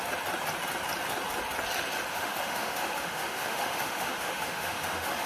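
Electric sewing machine running steadily, its motor whirring and its needle stitching in a fast, even patter.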